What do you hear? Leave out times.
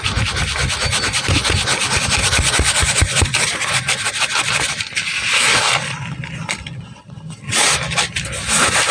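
Dry cement powder rubbed by hand and shaken through a plastic sieve.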